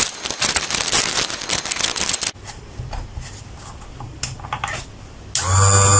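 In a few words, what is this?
sharpener motor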